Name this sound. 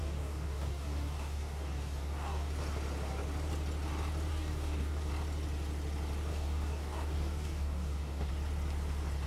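SUV engine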